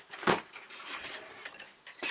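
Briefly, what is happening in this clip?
A soft case full of banknotes being handled and shut.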